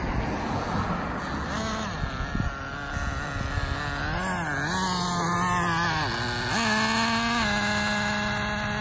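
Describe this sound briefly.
Traxxas Jato 3.3 nitro RC car's small glow-fuel engine running under throttle, its note rising and falling as it drives.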